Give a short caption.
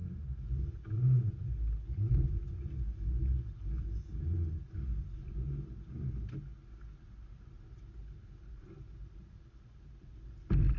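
A creel being hauled aboard a small open boat by hand.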